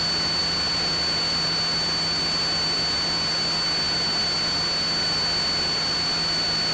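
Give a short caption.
Steady in-flight cabin noise of a Cessna 172: engine and propeller drone under an even hiss.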